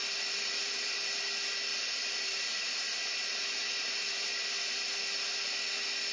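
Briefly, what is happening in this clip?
CNC milling machine spindle running steadily while a small cutter engraves lettering into a wooden base, a constant high whine over the hiss of cutting.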